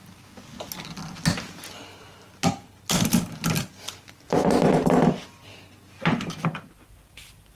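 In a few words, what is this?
crimping tool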